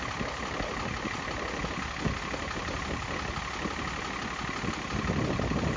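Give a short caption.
A motor running steadily while a flat disc-harrow tire is inflated through an air hose. It gets louder and rougher.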